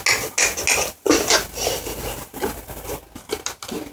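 Plastic water bottle handled, giving a run of sharp crinkles and clicks, loudest in the first second and a half and then fainter and scattered.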